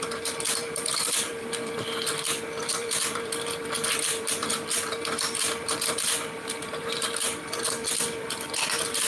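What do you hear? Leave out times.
Toy fishing game running: a steady motor hum under rapid, irregular plastic clicking from the turning fish pond.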